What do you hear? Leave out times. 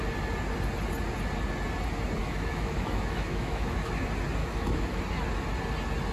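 Fire truck sirens wailing over the heavy running of fire apparatus engines.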